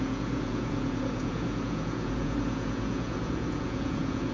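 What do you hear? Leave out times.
Steady hum and hiss of a saltwater reef aquarium's pumps and water-circulation equipment running, with a few faint steady tones in the hum.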